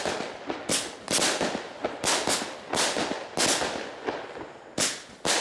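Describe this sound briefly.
Röder Feuerwerk 'Farbrausch' 16-shot 20 mm firework battery firing.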